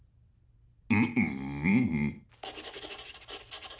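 Pencil scribbling on paper: quick, irregular scratching strokes that begin about two and a half seconds in. Just before them comes a brief wordless voice sound that rises and falls in pitch.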